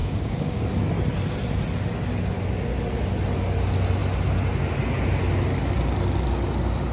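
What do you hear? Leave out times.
Steady roadside traffic: motorbikes and cars running past, engine hum and tyre noise.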